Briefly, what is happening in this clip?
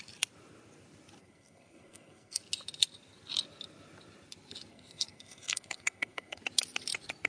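Pebbles and loose gravel clicking and scraping as a bare hand handles stones and digs through dry, stony dirt.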